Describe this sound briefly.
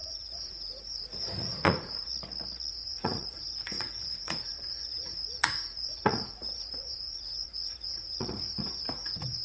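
Crickets chirping in a steady, continuous high trill.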